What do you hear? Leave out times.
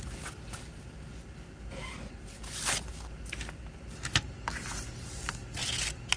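Plastic CD jewel case, discs and paper booklet being handled: scattered soft clicks of the plastic case and rustles of paper.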